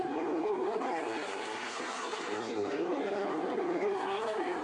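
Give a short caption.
Super truck race engines running at speed on a short oval track, their steady note wavering up and down as the trucks lap.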